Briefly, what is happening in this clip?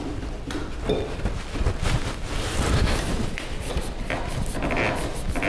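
A clamp being worked and tightened to fix a metal barrel vise to a wooden bench, giving scattered clicks and knocks of metal against wood and metal, with handling noise.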